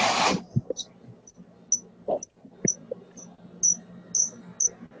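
A half-second hiss, then short, high-pitched chirps repeating about twice a second and growing louder from midway, with a few faint clicks among them.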